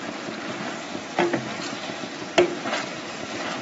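Wooden spoon stirring pasta and vegetables in a stainless steel frying pan over a faint sizzle, with two soft knocks of the spoon against the pan.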